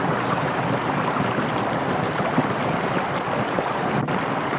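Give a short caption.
Steady running water of a hot spring, an even rushing and splashing, with faint high-pitched chirps and short trills now and then.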